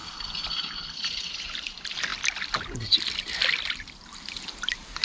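Water lapping and splashing in small irregular bursts at the side of an inflatable kayak, with a spinning reel being wound in.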